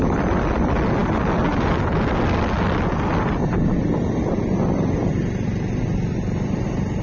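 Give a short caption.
Wind buffeting the microphone on a moving motorcycle, with the bike's running and road noise underneath as a steady rush.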